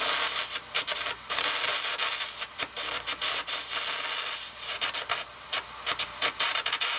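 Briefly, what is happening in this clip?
Air carbon arc gouging: a copper-coated carbon rod arcing on the steel of a Caterpillar 637E scraper's worn ejector rails while compressed air blows the molten metal away.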